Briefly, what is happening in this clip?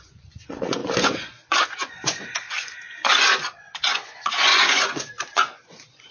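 Steel trowel scraping and spreading wet cement slurry over the concrete walls of a washtub, in a series of separate strokes with a few sharp clicks of the blade.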